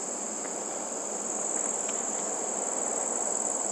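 Crickets trilling steadily, a thin high-pitched sound, over a faint low hiss.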